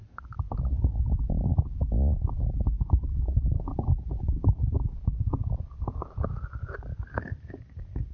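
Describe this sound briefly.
Hands cupping, rubbing and patting the silicone ears of a binaural microphone. This gives a deep, muffled sound with a dense run of soft pats and skin-on-silicone contact noise, swelling and easing as the palms close over and open from the ears.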